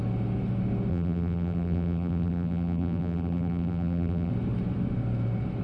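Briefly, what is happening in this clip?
New Holland 7740 tractor's diesel engine running steadily under load, driving a rotary brush cutter through tall grass, with an even, unchanging drone.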